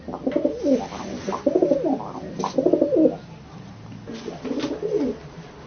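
Domestic pigeon cooing: a run of repeated falling coos lasting about three seconds, then a shorter bout near the end.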